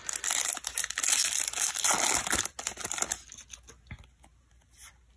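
Foil Yu-Gi-Oh! booster pack wrapper crinkling and tearing open for about three seconds, then a few faint clicks as the cards are handled.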